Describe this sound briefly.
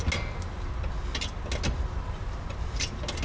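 Scattered light clicks and knocks, irregularly spaced, over a steady low rumble.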